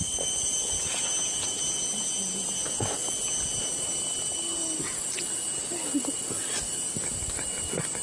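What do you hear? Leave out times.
Steady, high-pitched chorus of rainforest insects, several constant tones held without a break, with scattered sharp clicks and snaps.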